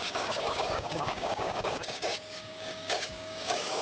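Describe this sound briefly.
Vacuum cleaner running steadily while a car interior is vacuumed. The suction sound shifts, dips briefly several times and is broken by short clicks and knocks as the nozzle moves over and bumps the surfaces.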